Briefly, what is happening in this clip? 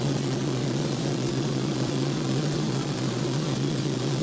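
Aircraft engine and propeller drone heard from inside the cabin: a steady, unchanging hum with a low tone and a hiss of air noise over it.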